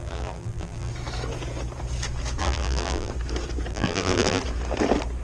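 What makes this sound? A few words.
work light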